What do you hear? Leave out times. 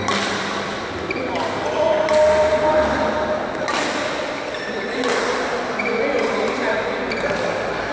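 Badminton rackets striking a shuttlecock in a doubles rally.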